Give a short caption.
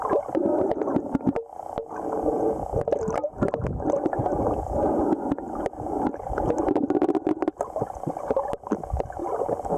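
Muffled gurgling and rushing of stream water heard through an underwater camera, with frequent clicks and knocks scattered through it.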